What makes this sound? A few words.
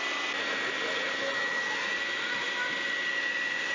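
heat gun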